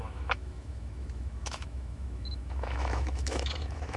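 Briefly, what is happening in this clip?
Diesel-electric freight locomotives hauling a heavy steel coil train, a low engine rumble that grows louder as they draw near.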